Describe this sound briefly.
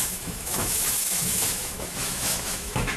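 Hands opening a box of Upper Deck hockey cards and tearing into its packs: crinkling foil wrappers, rustling cardboard and many small clicks and taps of cards being handled.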